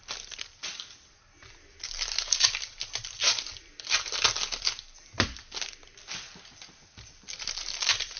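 Foil wrapper of a baseball card pack being torn open and crinkled by hand, in irregular rustling bursts. There are a couple of soft thumps, one just after the start and one about two-thirds through.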